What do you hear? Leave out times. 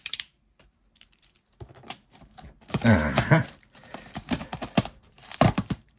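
Black plastic wrapping and eBay packing tape on a parcel being cut and torn open, with irregular crinkling and scraping of the plastic in short bursts.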